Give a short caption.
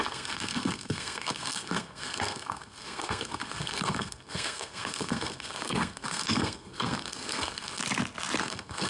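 Thick slime being squeezed and kneaded by hand in a glass dish.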